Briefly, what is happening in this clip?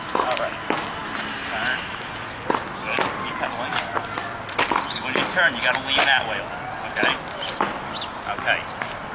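Footsteps and scattered light knocks on a paved path.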